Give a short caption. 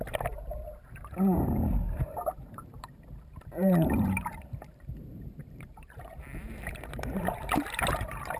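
Water sloshing and gurgling, muffled as heard from underwater through a camera's waterproof housing, in uneven surges.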